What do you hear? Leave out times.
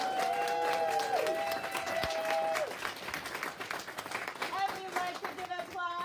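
Audience applauding.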